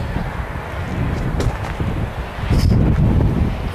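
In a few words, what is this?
wind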